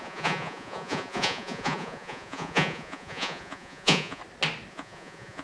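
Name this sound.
footsteps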